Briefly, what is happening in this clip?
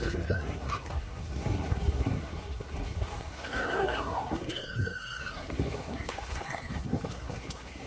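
Inflatable kayak on a C-Tug wheel cart being pushed down a concrete ramp into lake water, heard mostly as a steady low rumble of handling and wind on the microphone.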